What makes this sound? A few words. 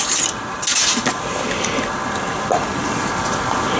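foil wrapper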